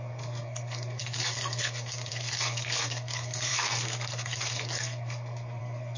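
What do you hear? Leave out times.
Computer keyboard and mouse clicks: scattered keystrokes.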